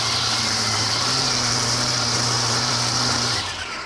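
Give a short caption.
Toro 60-volt battery-powered edger running, its blade working along the patio pavers with a high hiss.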